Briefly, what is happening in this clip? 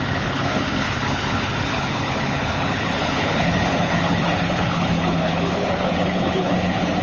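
Heavy diesel engines of a Caterpillar 375 excavator and a Caterpillar 773 rigid dump truck running loud and steady.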